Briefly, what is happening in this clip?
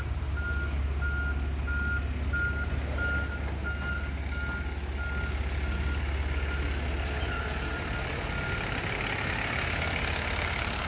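Fire rescue truck backing up.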